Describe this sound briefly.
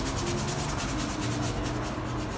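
A large paintbrush scrubbing acrylic paint across textured canvas in rapid horizontal back-and-forth strokes, a scratchy rubbing.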